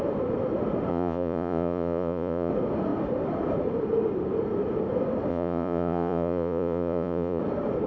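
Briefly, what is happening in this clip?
Wind howling.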